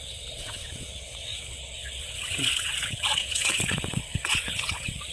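Water splashing and sloshing in a quick run of sharp splashes from about halfway. A net fish trap is being hauled up out of a flooded ditch, with trapped fish thrashing inside it.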